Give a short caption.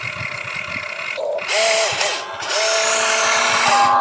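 Radio-controlled excavator's small electric motors whining as the boom, arm and swing move, the pitch gliding up and down as the movements start and stop.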